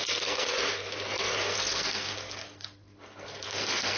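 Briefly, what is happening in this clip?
Dry macaroni being poured from a plastic tub into a Thermomix TM6 bowl of tomato and water, in three slow pours with short breaks between them.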